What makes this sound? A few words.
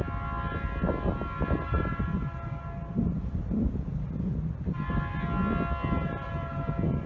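train horn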